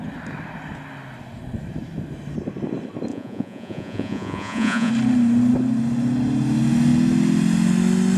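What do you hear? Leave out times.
Opel Kadett E rally car running at speed.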